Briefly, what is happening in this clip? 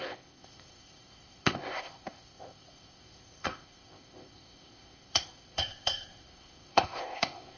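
Metal spoon scraping and clinking against a frying pan while stirring and scooping fried apple slices: about eight short, sharp scrapes and taps spread through the stretch.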